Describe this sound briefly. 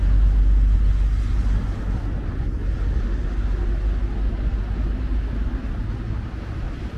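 City road traffic: cars passing on a snowy street, a steady low rumble of engines and tyres.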